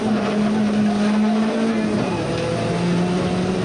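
Rally car engine at high revs, heard from inside the cabin during a stage run, with road and tyre noise. The engine note climbs slightly, falls away about halfway through, then pulls steadily again at a lower pitch.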